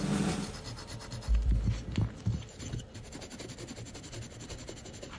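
A red abrasive scuff pad rubbing over the bare die-cast metal body of a small toy Jeep, a soft scratchy scuffing that preps the metal for primer. There are a few dull knocks about one and a half seconds in.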